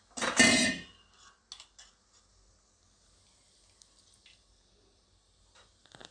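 Chili paste thinned with water poured from a bowl into a kadai of hot spiced oil: a short loud burst as it goes in about half a second in, then a steel spoon scraping and tapping against the bowl several times over a faint steady hiss.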